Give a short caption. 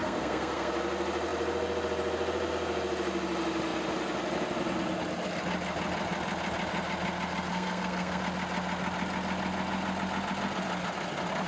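Six-wheeled trial truck's diesel engine running as the truck works over rough ground.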